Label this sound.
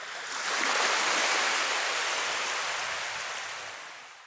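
waves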